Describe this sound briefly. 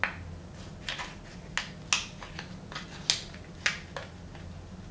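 Folded paper origami units being squeezed and pushed into one another by hand.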